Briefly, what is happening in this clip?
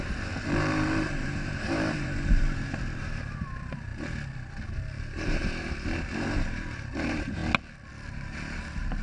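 Enduro dirt bike's engine running under rider throttle, its pitch rising and falling as it rides over a rutted dirt track.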